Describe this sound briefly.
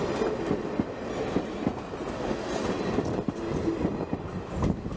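Steam-excursion train's baggage and stainless-steel passenger cars rolling past at close range.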